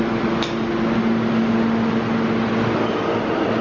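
New York City subway train running beside the platform: a loud rumble with a steady low motor hum, cutting off suddenly near the end.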